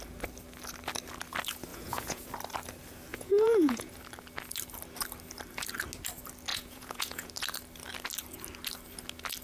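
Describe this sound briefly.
Close-up chewing of sticky honey baekseolgi rice cake: wet mouth clicks and smacks, so chewy it makes the jaw ache.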